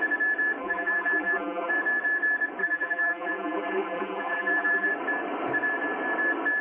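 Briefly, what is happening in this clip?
Morse code from the M12 Russian spy station on 14951 kHz, heard through the speaker of a Kenwood R-1000 shortwave receiver: a single high beep keyed on and off in quick dots and dashes over constant static hiss. The listener takes it for a real coded message.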